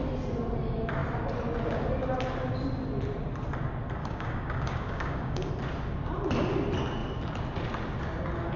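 Table tennis balls clicking off paddles and tables in a quick, irregular patter from several rallies at once. People are talking in the background.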